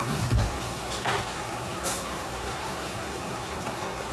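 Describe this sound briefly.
Chicken pieces sizzling in honey garlic sauce in a skillet turned up to high heat, the liquid cooking down toward a sticky glaze.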